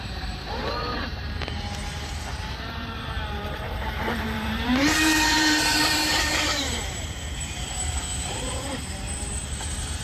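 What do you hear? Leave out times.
Twin brushless outrunner motors driving the water jets of a radio-controlled boat, whining and rising and falling in pitch with the throttle.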